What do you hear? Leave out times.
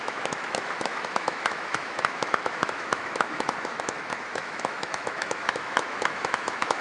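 Audience applauding.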